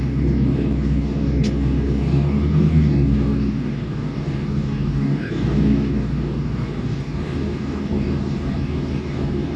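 Gen III 6.0 L LS V8 of a 1957 Chevy pickup running at low revs, heard from inside the cab as the truck starts to move off; the engine note shifts about three seconds in and rises briefly about six seconds in.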